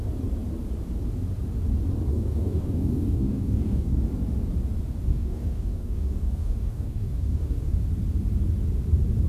Borne Sulinowo, Polska - military jet - binaural rec
Military jet doing two practice laps over the city. Binaural records.
Borne Sulinowo, Poland